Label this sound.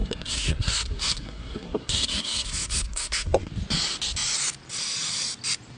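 aerosol spray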